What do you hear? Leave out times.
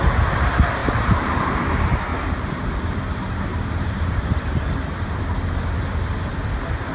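Road traffic.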